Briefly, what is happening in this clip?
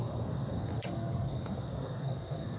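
Outdoor insect chorus: a steady, high-pitched buzzing that runs on without a break, with a low steady hum underneath and a few light clicks from handling.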